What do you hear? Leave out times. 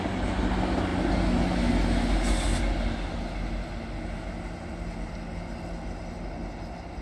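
GO Transit bilevel push-pull train passing at speed, its wheels clattering over the rails.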